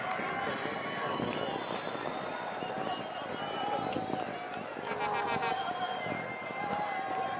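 Many overlapping voices shouting and chanting at once: a stadium crowd reacting to a goal. A brief high, fast rattling trill cuts through about four and a half seconds in.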